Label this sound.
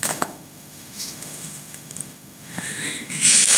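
leaf litter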